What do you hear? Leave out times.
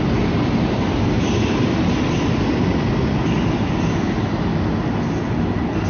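PKP Intercity EU07 electric locomotive (EU07-216) hauling passenger coaches along the platform close by: a steady heavy rumble of wheels on rail, with short high-pitched bursts now and then.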